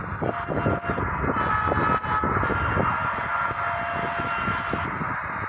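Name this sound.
train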